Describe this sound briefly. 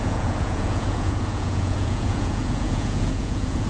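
Diesel freight locomotive approaching with a steady rumble.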